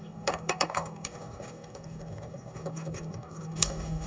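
Cordless power screwdriver running steadily, backing out the screw on top of an aircraft wingtip navigation light housing, with a few sharp clicks of the bit against the metal about half a second in and again near the end.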